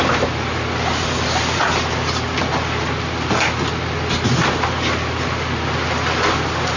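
Handling noise from a ring light's padded soft carrying case being opened: about five short rustles and light knocks as a cardboard insert is pulled out, over a steady low room hum.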